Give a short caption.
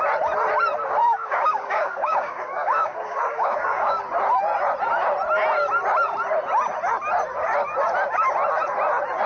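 Many sled dogs barking and yelping at once in a loud, unbroken chorus, with a few longer drawn-out calls among the barks. This is the excited clamour of a team being harnessed and hooked to the gangline, eager to run.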